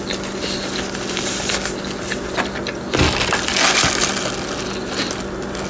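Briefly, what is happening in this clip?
Close-miked chewing of a McDonald's Big Mac: soft, wet chewing throughout.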